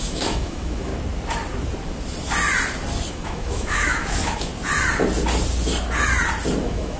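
Whiteboard marker squeaking faintly on the board in a run of short strokes as numbers are written, starting a couple of seconds in.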